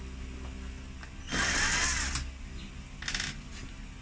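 Cordless drill-driver unscrewing the side casing screws of a gas fan heater. It runs for about a second, then briefly again near the end.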